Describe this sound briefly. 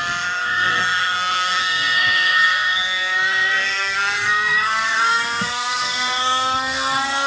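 A 1/5-scale HPI Baja RC car's engine on a flat-out speed run, its pitch climbing steadily as the car gathers speed.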